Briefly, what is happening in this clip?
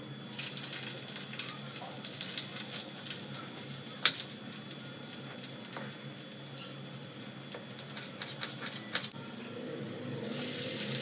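Potato pieces sizzling in hot oil in a karahi.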